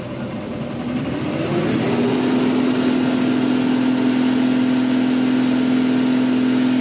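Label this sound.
diesel engine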